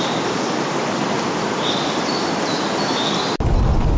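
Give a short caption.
Forest ambience with scattered high bird chirps and short whistles.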